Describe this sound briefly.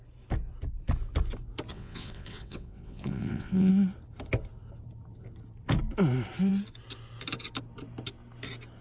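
Hand tools clinking on the steering-lock housing and shaft of a BMW E39 steering column: a screwdriver and a wrench work on the shaft and its retaining ring, making irregular metallic clicks, taps and scrapes.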